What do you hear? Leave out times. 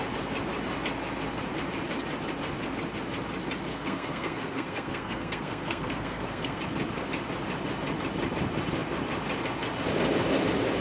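Zetor 6245 tractor's four-cylinder diesel engine running under load while its Sipma Z279/1 round baler works, a steady mechanical clatter with fast, even ticking.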